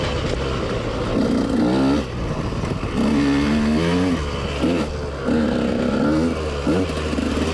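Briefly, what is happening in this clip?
KTM off-road motorcycle engine being ridden, its revs rising and falling with the throttle.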